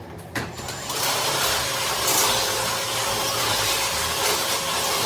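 Power drill boring into the wall, starting about a second in and running steadily without a break: a constant motor tone over grinding noise.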